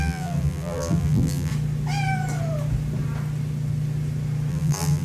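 Kitten meowing twice, each call falling in pitch, with a sharp thump between the calls and a click near the end.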